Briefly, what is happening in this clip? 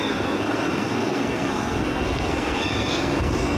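Forest ambience: a steady high insect drone with scattered bird chirps.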